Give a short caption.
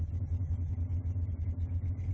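A 1980 Chevrolet Corvette C3's V8 engine running with a deep, steady rumble.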